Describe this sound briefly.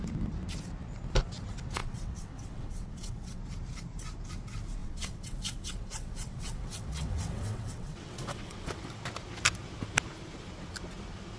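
Small clicks, taps and rubbing from a 2012 Mac Mini being taken apart by hand: the hard drive in its metal bracket handled, dust brushed off the logic board with a soft brush, and a small screwdriver worked on the board.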